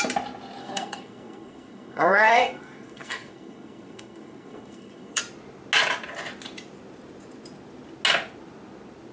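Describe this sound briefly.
Metal kitchen tongs clinking against a broiler pan and a slow cooker as chicken wings are picked up and dropped in one at a time.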